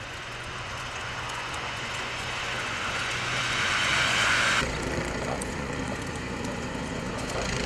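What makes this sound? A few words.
snowblower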